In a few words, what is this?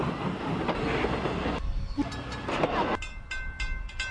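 steam locomotive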